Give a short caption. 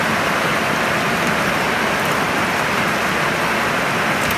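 Steady rush of falling or spraying water, starting abruptly and holding an even level throughout.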